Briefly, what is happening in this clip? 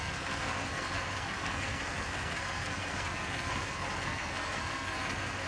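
Heavy vehicle engine running steadily, typical of a crane truck idling while it hoists a load.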